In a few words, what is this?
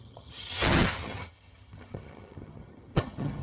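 firework rocket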